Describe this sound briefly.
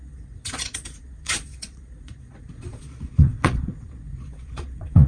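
Sharp crackles and rustles of double-sided tape being handled on a sealed lead-acid battery.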